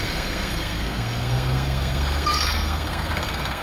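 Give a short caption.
Road traffic.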